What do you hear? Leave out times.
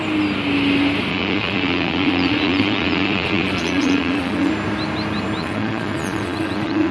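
Hydraulic pump of a 1:8 scale RC Caterpillar 390D model excavator running with a steady whine, its pitch dipping briefly now and then as the boom and bucket are worked. Birds chirp in short runs in the background.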